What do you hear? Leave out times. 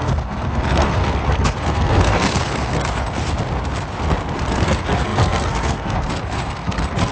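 Antonov An-225 Mriya's six turbofan engines at take-off power as the aircraft lifts off and climbs: a loud, rough jet noise with a crackling edge that rises and falls in loudness.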